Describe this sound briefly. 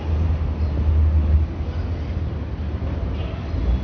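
A CAF-built CPTM electric multiple unit pulls out of the platform: wheel and rail noise with a rising motor whine as it gathers speed, which cuts off abruptly.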